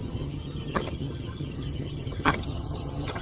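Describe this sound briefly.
Night insects, crickets, chirring over a low steady rumble, with a few scattered sharp clicks and knocks.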